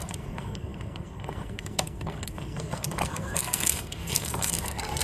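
Plastic bag wrapped around a cable crinkling in the hands, in irregular rustling bursts, with a few small clicks, over a steady low hum.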